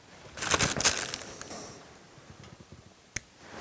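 A burst of rustling, crackling handling noise starting about half a second in and lasting over a second, then a single sharp click near the end.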